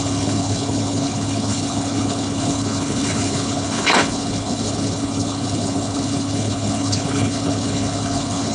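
A low, steady mechanical hum, with one sharp metal click about four seconds in as the water pump parts are handled and test-fitted.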